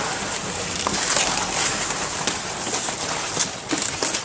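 Plastic bag crinkling and rustling steadily as a replica championship belt is handled and drawn out of it, with a few sharper crackles along the way.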